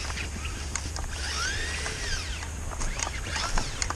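RC truck's brushed electric motor whining in short bursts, each rising and falling in pitch, as the wheels spin with the truck stuck in garden dirt, with scattered light clicks.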